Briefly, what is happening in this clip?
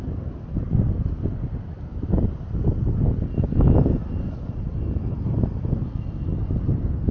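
Steady low rumble of road traffic on a wide multi-lane city road.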